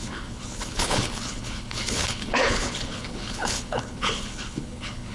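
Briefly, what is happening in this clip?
Miniature schnauzer and a small fluffy dog playing, with short pitched dog cries scattered through.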